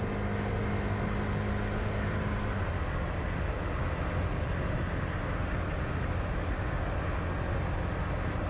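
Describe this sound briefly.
Husqvarna Svartpilen 401's single-cylinder engine, on its stock exhaust, running under steady throttle at cruising speed, heard from the saddle. The engine note holds even.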